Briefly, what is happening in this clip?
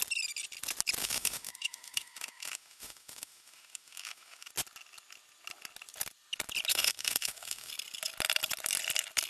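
Hand screwdriver driving screws into the metal fittings of a freebord's wheel and binding plates.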